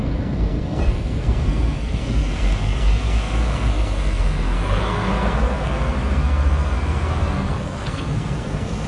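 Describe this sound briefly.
Traffic on a wet city street.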